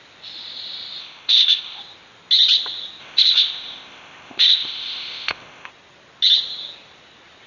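A bird calling: five short, loud, harsh chirps about a second apart, with one sharp click about two-thirds of the way through.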